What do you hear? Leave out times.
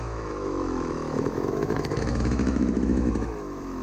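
Dirt bike engine revving in repeated surges, its pitch rising and falling several times.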